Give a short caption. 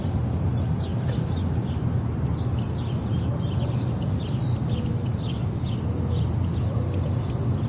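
Outdoor ambience: a steady, high-pitched insect chorus with many short, high bird chirps scattered through it, over a steady low rumble.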